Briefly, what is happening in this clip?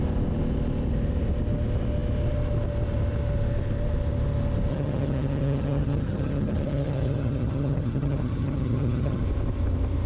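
Motorcycle engine running steadily at cruising speed on a gravel track, the engine note drifting gently up and down, under a layer of wind and road noise.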